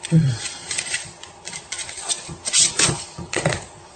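A small paperboard cosmetics box being pulled open and handled, with rustling and crinkling of the card and a sharp crack about three seconds in. A brief hum of a voice comes just after the start.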